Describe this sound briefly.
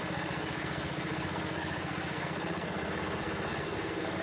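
Briggs & Stratton Intek 12.0 hp single-cylinder overhead-valve engine idling evenly on a freshly overhauled carburetor, very nicely.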